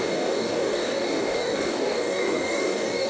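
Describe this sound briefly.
Small model turbojet engine running: a steady rushing noise under a high turbine whine. The whine holds its pitch.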